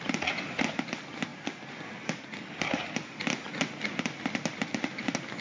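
Aerial firework shells bursting in a rapid, irregular string of sharp bangs, several a second, over a continuous hiss of further bursts.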